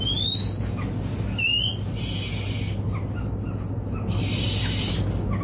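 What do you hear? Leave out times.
Caged oriental magpie-robin calling.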